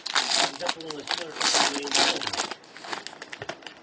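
Foil wrapper of a jumbo baseball card pack crinkling and tearing as it is opened by hand, with a man talking over the first part. Quieter scattered crinkles near the end.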